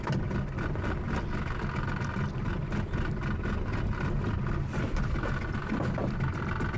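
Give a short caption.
Spinning fishing reel being wound, a mechanical whir of its gears, with a few sharp knocks over a steady low background noise.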